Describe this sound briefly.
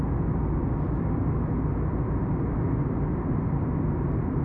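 Steady engine and airflow noise inside the cabin of an Airbus A321neo, heard at a window seat. It is an even rush, heaviest in the low end, with a faint steady hum and no change in level.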